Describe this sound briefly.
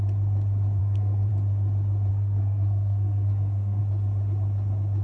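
Maytag Heritage top-load washing machine in its spin cycle.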